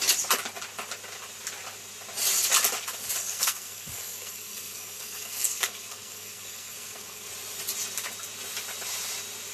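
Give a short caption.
Numatic James tub vacuum cleaner running steadily.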